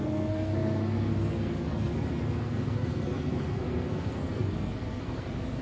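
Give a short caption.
Riding inside a moving bus: the engine and drivetrain run with a deep rumble over road noise.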